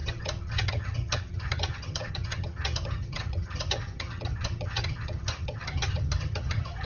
clockmaker, gosposka ulica, maribor - measuring time
working space of the clock master Jože Vidovič, old clocks